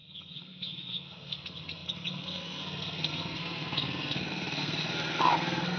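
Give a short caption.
Chicks peeping in many short, high cheeps throughout.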